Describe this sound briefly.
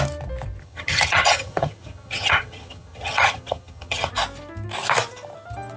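Kitchen knife chopping a red bell pepper on a wooden cutting board.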